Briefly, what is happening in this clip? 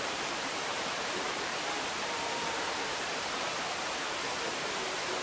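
Heavy rain pouring steadily, with rainwater rushing along a forest stream, a dense even hiss.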